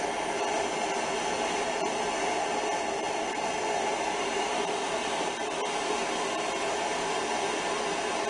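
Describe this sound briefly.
A few clicks.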